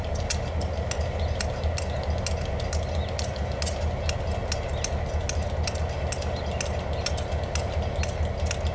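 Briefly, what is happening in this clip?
Two EMD SW1200RS switcher locomotives, 12-cylinder two-stroke diesels, running steadily while standing, with a deep, even hum and a fast, regular exhaust beat.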